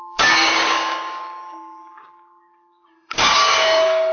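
Two 9mm shots from a Beretta CX4 Storm pistol-caliber carbine about three seconds apart, each followed by a long metallic ring of steel targets being hit. The two rings differ in pitch, as from two different plates.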